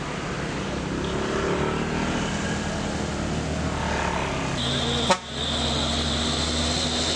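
Heavy diesel engines running steadily, first the Kobelco SK200 excavator's engine idling. After an abrupt break about five seconds in, a dump truck's engine drones on, with a steady high-pitched tone over it.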